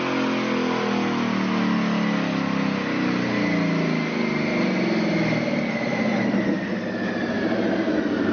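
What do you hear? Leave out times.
Twin-turbocharged Ford 5.0 Coyote V8 of a 2019 Mustang GT making a pull on a chassis dyno.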